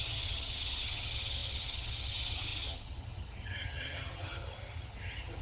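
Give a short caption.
A loud, steady air hiss from a Class 390 Pendolino electric train standing at the platform.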